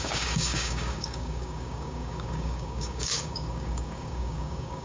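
Paper planner sticker sheet being handled: a rustle at the start, a few faint light taps, and one short sharp crackle of paper about three seconds in.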